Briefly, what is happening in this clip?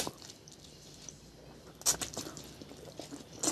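A person chewing and crunching food.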